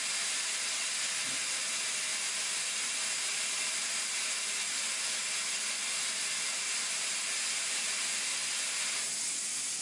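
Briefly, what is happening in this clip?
CNC lathe cutting with flood coolant: a steady, loud hiss of coolant spraying onto the spinning workpiece.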